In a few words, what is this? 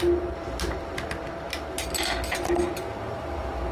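plastic parts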